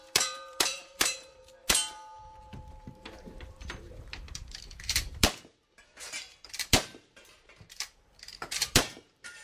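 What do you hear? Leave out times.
Gunshots on a cowboy action shooting stage, each hit answered by a steel target ringing.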